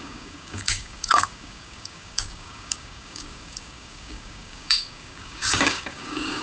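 Fine metal tweezers clicking and scraping against a die-cast toy car's baseplate, wheels and axle while prying the wheels out. A string of sharp clicks, the two loudest about half a second in, and a short scrape near the end.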